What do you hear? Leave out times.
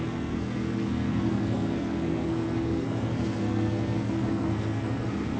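Steady low hum made of several held tones over a wash of noise.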